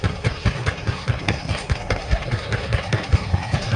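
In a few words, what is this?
stationary engine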